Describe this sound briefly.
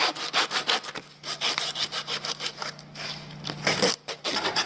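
Sandpaper rubbed by hand quickly back and forth over a Baltic birch plywood slingshot clamped in a vise, in spells broken by short pauses.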